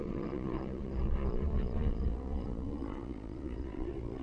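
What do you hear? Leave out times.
Suzuki DR-Z400SM supermoto's single-cylinder four-stroke engine running at low speed, heard from a helmet-mounted camera under a heavy low rumble of wind on the microphone.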